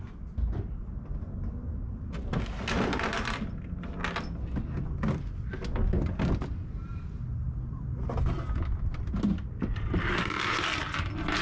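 Knocks, clunks and scraping of a plastic cassette toilet being worked loose and lifted out of its mounting in a caravan bathroom. The scraping comes about two and a half seconds in and again near the end, with one sharp knock just before that.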